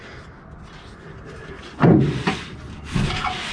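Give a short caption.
Knocks and clunks of a steel exhaust header being worked into place against the truck's frame and floor.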